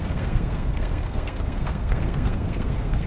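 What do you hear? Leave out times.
Wind buffeting the microphone, a loud rumbling rush, as flags stream on their poles.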